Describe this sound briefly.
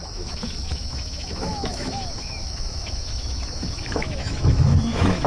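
Ducks calling, many short calls, over a steady high-pitched buzz.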